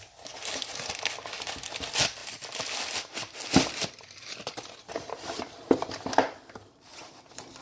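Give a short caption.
Cardboard shipping box being torn open and crumpled packing paper pulled out by hand: a long run of crinkling, rustling and tearing, with many sharp crackles.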